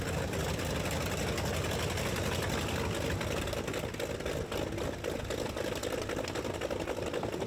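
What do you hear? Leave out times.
Douglas EA-1E Skyraider's Wright R-3350 18-cylinder radial engine running at low taxi power, loud and close, with a fast steady throb.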